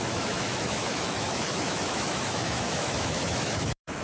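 Floodwater rushing down a stairway in a steady torrent. The sound cuts out for a moment about three and a half seconds in and then the rush of water resumes slightly quieter.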